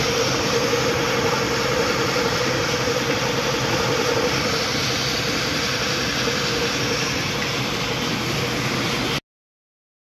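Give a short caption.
Belt-driven pulverizer flour mill (atta chakki) running together with its flat belts and line-shaft pulleys: a loud, dense, steady mechanical noise.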